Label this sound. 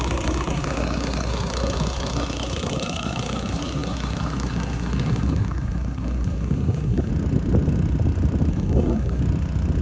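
motor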